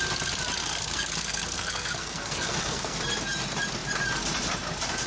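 Miniature amusement-park train running along its track: a steady engine-and-wheel rumble, with a faint high tone coming and going.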